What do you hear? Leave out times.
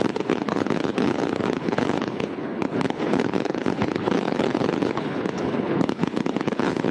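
Daytime fireworks barrage: a continuous, dense run of rapid bangs and crackling from aerial shells and salutes, with no gaps.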